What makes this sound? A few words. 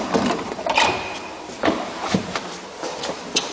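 elevator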